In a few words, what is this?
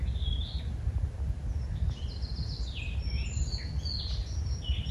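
songbird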